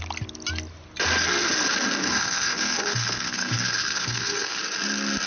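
Water pouring into a blender jug over ice, then about a second in an electric blender switches on and runs steadily at full speed, blending bananas, ice cubes and liquid into a smoothie.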